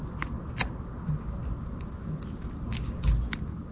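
Dried pine needle coils crackling and rustling in the hands as a curved needle is worked through the basket and artificial sinew is drawn under a stitch, with scattered small sharp clicks.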